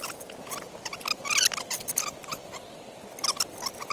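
Cord rubbing and scraping against wooden poles as it is wrapped round them and pulled tight for a tripod lashing, in a run of short, irregular scratchy squeaks and rustles.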